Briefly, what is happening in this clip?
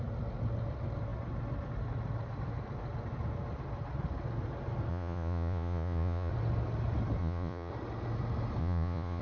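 John Deere 8320R tractor's 9.0-litre six-cylinder diesel idling steadily, with a constant low hum.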